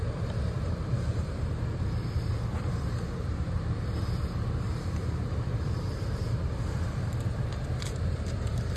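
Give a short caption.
Steady low rumble.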